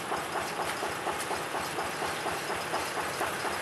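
Small narrow-gauge diesel locomotive's engine running, with a steady pulsing exhaust beat of about five or six pulses a second, as the locomotive moves slowly along the track.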